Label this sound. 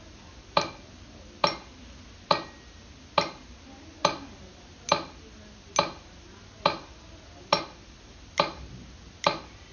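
metronome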